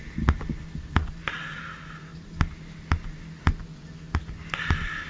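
Steady ticking, about two sharp clicks a second, over a faint low hum, with two brief soft hisses about one and four seconds in.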